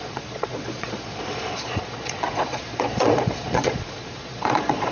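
Small clicks and scrapes of needle-nose pliers and the metal-framed humidity control as it is pried out of the dehumidifier's sheet-metal control housing, with one sharp click about three seconds in.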